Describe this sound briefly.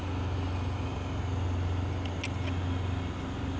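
Steady low drone of an idling vehicle engine.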